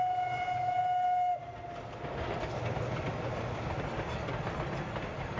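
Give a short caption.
Steam train passing.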